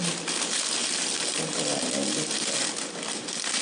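Clear plastic gift bag crinkling irregularly as it is gathered and bunched closed by hand around a gift basket.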